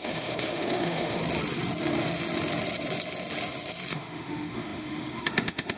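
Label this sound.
machine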